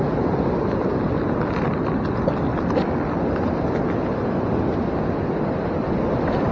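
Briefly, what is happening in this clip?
Steady rushing of river water.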